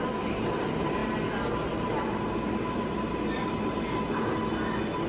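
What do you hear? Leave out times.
R188 subway train running through the tunnel.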